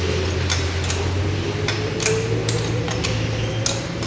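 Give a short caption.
Irregular small metallic clicks as a washer and 9/16 nut are fitted onto a carburettor mounting stud, over a steady low hum.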